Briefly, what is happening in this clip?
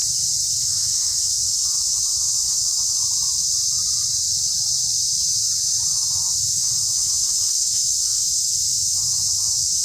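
Insect chorus: a steady, unbroken high-pitched drone, with faint short chirps from other animals scattered through it.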